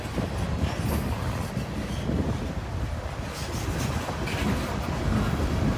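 Freight cars of a long CSX manifest train rolling past: a steady low rumble of steel wheels on rail, with irregular clicks and clacks as the wheels cross the rail joints.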